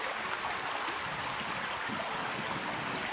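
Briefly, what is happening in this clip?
Steady rushing of running water from a stream, with short high-pitched ticks or chirps scattered through it.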